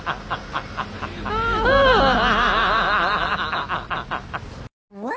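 A person laughing hard in rapid, wavering pulses, which cuts off suddenly about four and a half seconds in. After a brief silence comes a short rising cry near the end.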